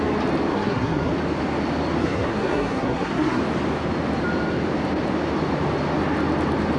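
Loud, steady machinery noise on a ship's working deck during replenishment at sea, from the running RAS winch gear, with a faint high steady whine over it.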